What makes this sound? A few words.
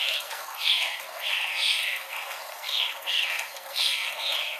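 starling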